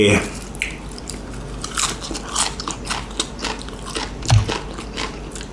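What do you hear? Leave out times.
A person chewing and crunching crisp raw vegetables close to the microphone.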